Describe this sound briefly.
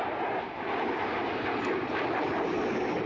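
Jet noise from an F-16 fighter's Pratt & Whitney F100 afterburning turbofan in a display flight.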